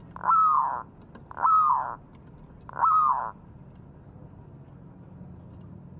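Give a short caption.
Zebra dove (perkutut) cooing.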